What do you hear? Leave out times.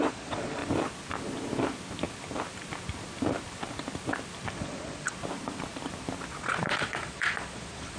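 A person chewing and crunching a chocolate-coated nut bar, close to the microphone.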